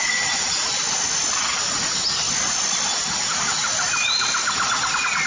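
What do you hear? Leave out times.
Natural outdoor ambience of insects and birds.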